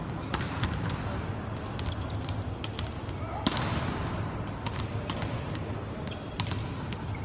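Volleyballs being spiked and bouncing off the court: a scattered series of sharp smacks echoing around a large hall, the loudest a little over halfway through, over a steady low hum and some voices.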